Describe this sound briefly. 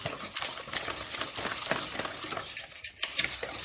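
A hand mixing wet, sticky dough of flour, milk, egg and oil in a plastic bowl: irregular soft squelching and patting as the fingers work the flour into the liquid.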